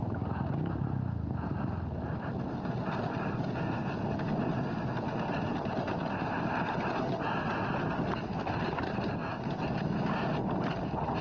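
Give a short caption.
Dirt bike engine running under way on a trail.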